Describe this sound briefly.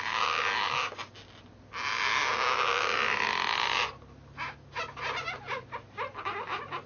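Marker tip rubbing and squeaking across an inflated latex balloon in four long strokes, as when colouring in the eye.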